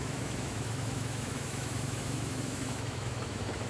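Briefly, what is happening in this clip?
Slow traffic through a flooded street: car and motorcycle engines running in a steady low drone.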